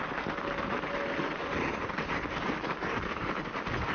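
Bicycle tyres crunching and rolling over crusty snow, with a dense run of irregular crackles and clicks as the bike jolts over the rough surface.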